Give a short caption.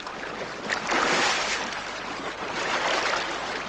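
Sea waves washing in and drawing back.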